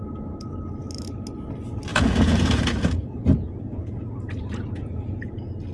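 Steady wind rumble on the microphone. About two seconds in comes a rushing splash lasting about a second, then a single sharp knock, from a kayak paddle swung into the water and against the hull.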